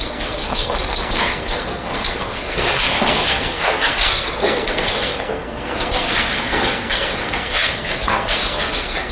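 Two dogs eating from their food bowls: rapid, irregular chewing and clicking, with a brief lull about five and a half seconds in.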